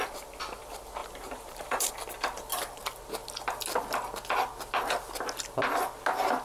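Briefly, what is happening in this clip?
Two people chewing and biting mouthfuls of shawarma rice, a steady run of wet mouth clicks and smacks, with spoons and forks scraping and clicking against the food.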